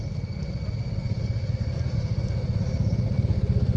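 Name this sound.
vehicle engine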